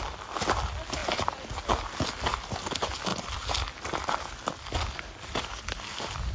Walking on a back road in rural Vermont.